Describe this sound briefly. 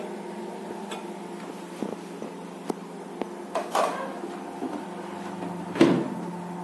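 A hot metal baking tray of fries is lifted out of a convection microwave oven with a cloth and set down on a kitchen counter. It makes a few clicks and knocks.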